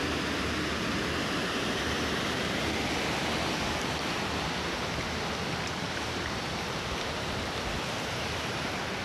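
Steady rushing of water running down a small hillside stream, fading away near the end.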